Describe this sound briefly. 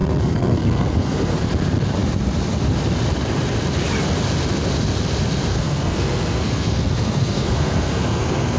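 Wind rushing over a phone microphone on a moving motorbike, with a steady low rumble from the ride.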